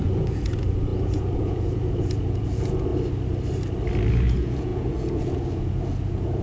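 Electric motors and plastic gears of a remote-controlled Lego Technic vehicle running steadily as it drives up onto a low trailer bed, a low hum that swells briefly about four and a half seconds in.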